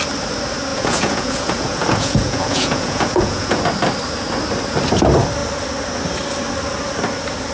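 Asian honeybees (Apis cerana) buzzing around an opened box hive, a faint steady hum. A few sharp knocks cut through it, the loudest about three and a half seconds in, as wooden hive frames are handled.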